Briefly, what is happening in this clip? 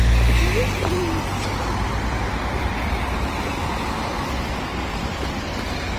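A motor vehicle passing close by.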